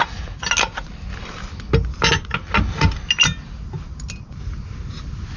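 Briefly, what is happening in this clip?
Steel lower link arm being refitted to a John Deere 4520 compact tractor's three-point linkage: irregular metal clinks and knocks as the arm is handled onto its pivot mounting. There are a few louder knocks among them.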